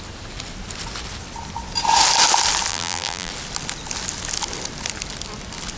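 A hand rustling through grass and low leaves while picking wild strawberries, with a louder swish of brushed foliage a little under two and a half seconds in and a few small sharp clicks of stems being plucked afterwards.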